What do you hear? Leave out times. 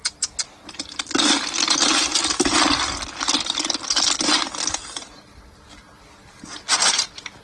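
Cooked snails in their shells being stirred in a wok and tipped with their cooking liquid into a mesh strainer.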